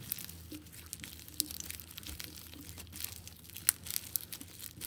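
Popcorn slime with styrofoam beads squeezed and kneaded by hand, giving irregular crackling clicks and crunches.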